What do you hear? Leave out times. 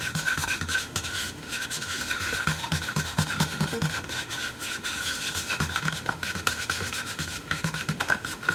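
A metal palette knife stirring and scraping thick paint around the inside of a plastic cup: a continuous rapid scratching.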